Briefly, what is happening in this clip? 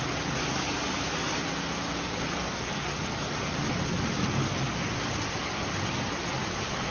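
Steady heavy rain falling on leaves and branches, an even hiss that holds throughout.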